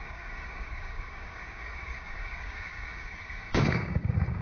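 A burning firecracker fuse hisses steadily, then a Polish firecracker (Polenböller) goes off with a single very loud bang near the end, followed by a low rumbling echo.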